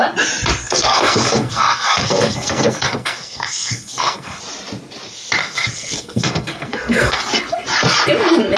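A frightened brushtail possum scrabbling and knocking about in a panic among the shelves and furniture: a long, irregular string of knocks, scrapes and rustles, with some animal vocal noise.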